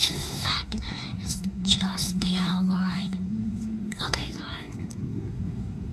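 A girl whispering, with no words made out, over a faint steady hum; the whispering stops about five seconds in.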